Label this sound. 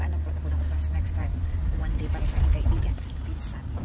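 car interior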